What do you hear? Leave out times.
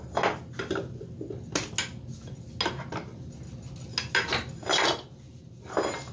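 Clanks and knocks of a Columbia leg vise being unfastened and lifted off a wooden workbench, metal striking metal and wood.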